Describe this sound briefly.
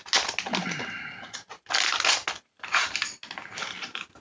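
A brown plastic MRE food pouch crinkling and tearing as it is pulled open by hand, in a run of irregular crackles and rips.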